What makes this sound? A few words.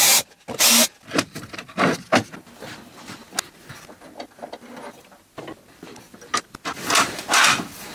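drill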